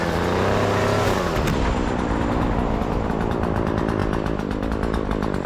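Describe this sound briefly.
String trimmer running while cutting grass, its engine pitch rising and falling several times as it works.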